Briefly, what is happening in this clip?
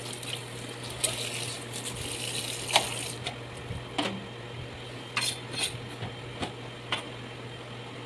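Kitchen knife cutting squash on a cutting board: scattered knocks of the blade against the board.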